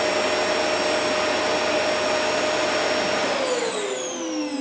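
Motor-driven saw of a TSM PCB sample-sawing machine running steadily through an automatic cut, a smooth whir with a steady whine. About three and a half seconds in it switches off and spins down, the whine falling steadily in pitch as the cut finishes.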